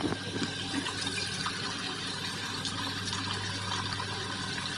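Water running steadily from a bathroom sink tap as a charcoal face mask is rinsed off.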